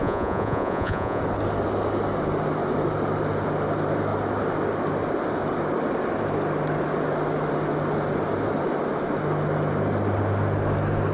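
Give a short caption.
River water rushing over rocky shoals, a steady noise.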